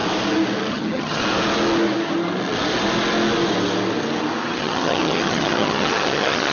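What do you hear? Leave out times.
Monster truck's supercharged V8 revving hard, its pitch rising and falling again and again as the truck spins in the dirt.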